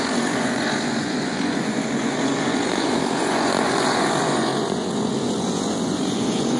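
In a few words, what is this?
go-kart engine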